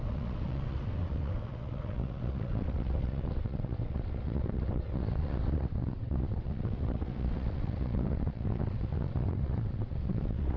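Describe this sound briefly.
Heavy wind buffeting the microphone of an action camera on a moving motorcycle: a loud, steady rush with constant flutter, strongest in the low end.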